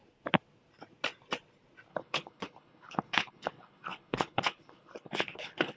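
Tarot cards being handled and shuffled by hand: a string of short, sharp card snaps and taps at an irregular pace, a few a second.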